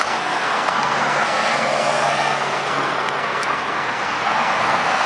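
Steady highway traffic noise: tyres and engines of passing cars, easing a little partway through and swelling again near the end.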